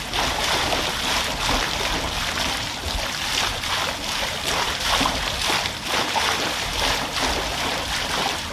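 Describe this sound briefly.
Water pouring and splashing off a turning wooden waterwheel into a pond, a steady rushing with many small splashes and drips.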